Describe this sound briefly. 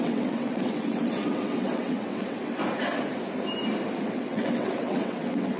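Passenger coaches of an express train running through the station without stopping: a steady rumble of wheels on rail.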